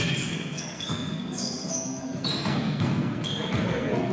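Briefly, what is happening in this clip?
Basketball bouncing on a hardwood gym floor during play, with indistinct shouts and calls from players, all echoing in a large hall.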